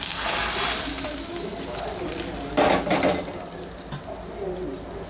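Hot oil tempering of mustard seeds, onion and curry leaves sizzling in a small steel pan as it is scraped out with a steel ladle. About three seconds in comes a short cluster of sharp metal clanks of the ladle against the pan as the tempering is knocked onto the fish gravy.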